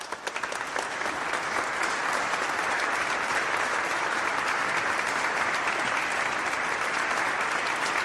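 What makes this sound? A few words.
applause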